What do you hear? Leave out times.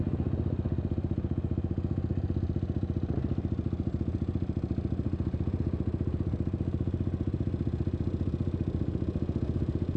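Suzuki LTR 450 quad's single-cylinder four-stroke engine running at a steady low note.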